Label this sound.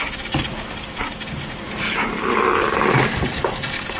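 servo motor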